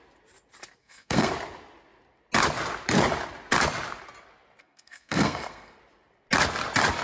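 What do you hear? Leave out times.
Rapid gunfire from a pistol-caliber carbine and a shotgun.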